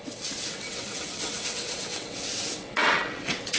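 Gluten-free breadcrumbs shaken from a canister onto raw chicken, a faint dry hiss lasting a couple of seconds. About three seconds in there is a sharp knock as the canister is set down on the glass tabletop.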